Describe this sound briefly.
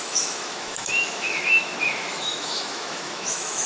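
Small birds chirping in short repeated phrases over a steady hiss, with occasional sharp clicks.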